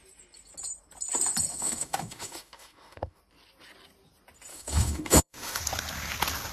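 Cat scrabbling and pawing at a cardboard box, with scratchy rustling, a sharp knock about three seconds in and a louder bump of cardboard around five seconds in. Then steady background hiss.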